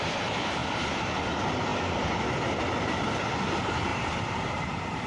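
Freight train of open-top wagons passing close at speed: a steady, loud noise of wheels running on the rails.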